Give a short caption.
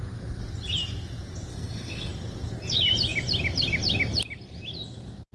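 Songbirds singing: repeated phrases of quick falling chirps, several birds overlapping, over a low steady rumble.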